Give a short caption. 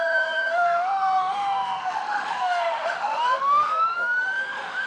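Several emergency vehicle sirens wailing at once, their pitches sweeping up and down out of step with each other.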